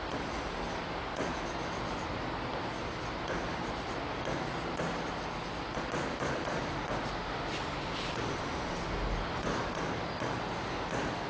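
Writing on a board: faint, irregular taps and short scratching strokes of the pen as words are written.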